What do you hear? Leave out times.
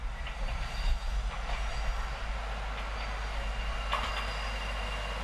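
KiHa 150 diesel railcar pulling into a station, its running noise growing louder as it approaches.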